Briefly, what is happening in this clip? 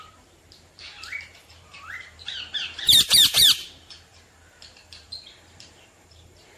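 Rose-ringed parakeets calling.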